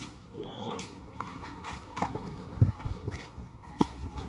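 Tennis rally on a clay court: sharp pops of the ball off the racket strings about two seconds in and again near four seconds, with a duller thud of the ball bouncing on the clay between them.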